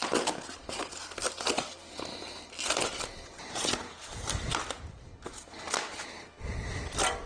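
Packaging being stripped off a new e-bike: plastic and foam wrapping rustling and crinkling, broken by many sharp clicks and snaps as tie wraps and packing pieces come away.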